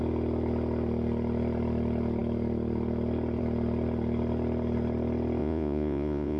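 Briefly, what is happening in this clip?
2017 Ford Mustang EcoBoost's 2.3-litre turbocharged four-cylinder engine idling steadily just after start-up, heard through a muffler delete with 3-inch pipes and tips.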